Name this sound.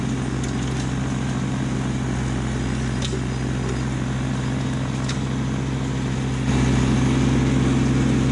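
tractor snowblower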